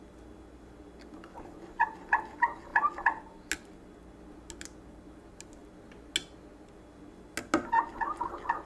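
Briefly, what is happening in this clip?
Metal spatula stirring powdered pearl colorant into liquid plastisol in a glass measuring cup, clinking against the glass in quick runs of rapid taps, with single sharp clicks between the runs. A faint steady hum underneath.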